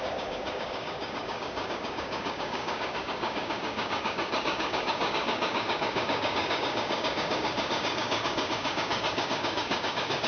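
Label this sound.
steam locomotive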